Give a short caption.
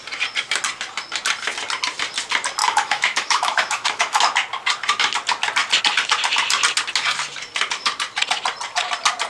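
A metal spoon beating raw eggs in a plastic tub.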